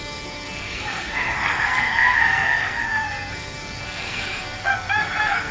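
A rooster crowing: one long crow about one and a half seconds in, then shorter broken calls near the end.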